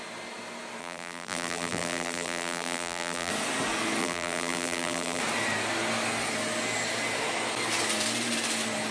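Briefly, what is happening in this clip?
Bagless upright vacuum cleaner running steadily as it is pushed over carpet, pre-vacuuming it.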